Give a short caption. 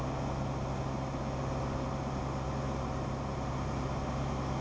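Cessna 172SP's four-cylinder Lycoming engine and propeller droning steadily in flight, heard inside the cabin as a loud, even hum made of several steady tones.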